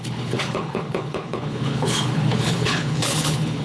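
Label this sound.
knife chopping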